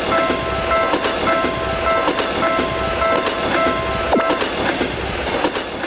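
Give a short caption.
Railroad crossing warning bell ringing in a steady repeated beat over the rumble and clickety-clack of a passing train.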